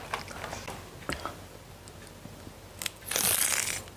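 Close-up chewing and biting of raw vegetable stalks, with small crisp crunches, then a louder rasping burst about three seconds in.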